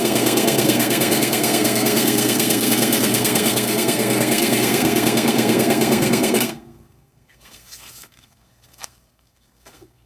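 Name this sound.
paper folder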